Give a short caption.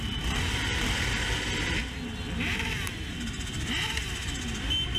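A pack of motorcycles riding together, the Honda CB600F Hornet's inline-four among them, with engines revving up and down again and again.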